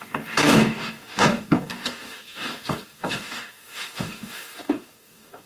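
Hurried footsteps with knocks and thumps through a house, two loud thumps about a second in, then lighter, irregular steps that stop about a second before the end.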